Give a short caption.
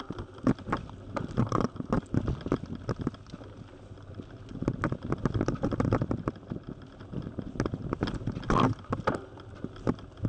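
Bicycle rolling over a rough towpath inside a brick tunnel: tyres rumbling with frequent irregular knocks and rattles from the bike as it jolts over bumps.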